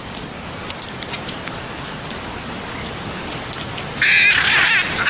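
Hyacinth macaws giving two loud, harsh squawks, the first about four seconds in and the second about a second later. Scattered faint clicks come before them.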